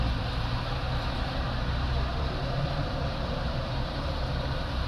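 Dump truck's engine running steadily under load as the truck climbs a steep, narrow dirt cut, moving away.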